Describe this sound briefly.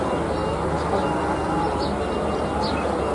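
A siren wailing.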